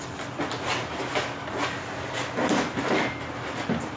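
Rubbing and scraping as a 1/12-scale HG P-802 8x8 RC truck is pulled up by straps out of a tight-fitting foam carry case, with two louder knocks near three seconds in.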